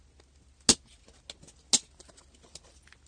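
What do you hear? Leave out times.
Plastic shrink-wrap on a cardboard box being slit with a utility knife and torn off: scattered sharp crackles and crinkles of the cellophane.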